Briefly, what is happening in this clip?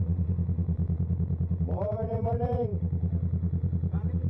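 Honda Rebel 500 motorcycle engine running at low speed and idle, a steady fast pulsing beat, as the bike rolls slowly and comes to a stop.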